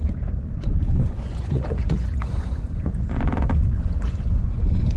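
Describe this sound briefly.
Wind buffeting the microphone over a low, steady rumble of water around a small fishing boat at sea, with scattered knocks.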